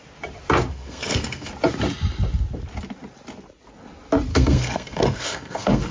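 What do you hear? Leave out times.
Rummaging through a pile of junk: irregular knocks, clatter and rustling as wooden boards, an artificial Christmas tree and boxed items are shifted by hand.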